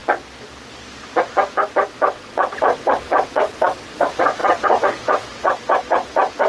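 Chicken clucking: three quick clucks, a pause of about a second, then a steady run of about four or five clucks a second.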